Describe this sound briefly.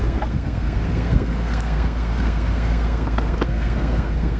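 Vehicle engine running with a steady low rumble, with wind buffeting the microphone.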